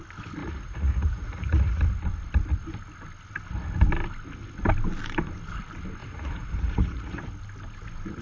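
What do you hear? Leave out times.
Wind buffeting the microphone in uneven gusts, with choppy water slapping and splashing against a sea kayak's hull.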